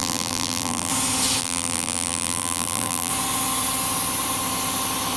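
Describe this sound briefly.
Miller Weldmaster 112 Extreme seam welder running steadily as its welding head and pressure roller travel along a PVC fabric seam: a constant hum with a dense steady hiss.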